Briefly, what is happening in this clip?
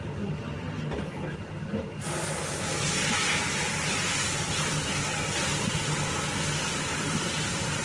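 A sharp knock.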